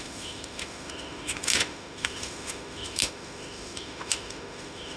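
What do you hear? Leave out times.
Dry twigs and kindling being snapped and handled to lay a campfire.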